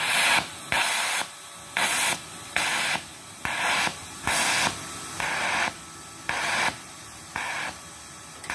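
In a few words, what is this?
welding arc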